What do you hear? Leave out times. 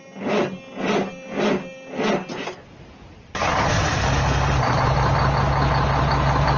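Intro soundtrack: six evenly spaced pitched beats.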